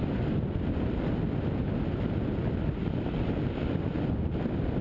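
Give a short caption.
Steady wind noise from air rushing over the microphone of a camera mounted on a hang glider in flight, with a few brief surges of hiss.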